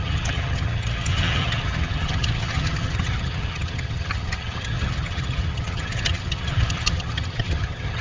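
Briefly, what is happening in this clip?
Bicycle riding over a snow-covered road: a steady noise of tyres on packed snow with a low, gusty rumble of wind on the microphone and scattered sharp clicks and rattles.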